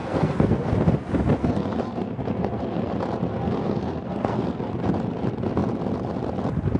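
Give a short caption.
Strong wind buffeting the microphone in uneven gusts.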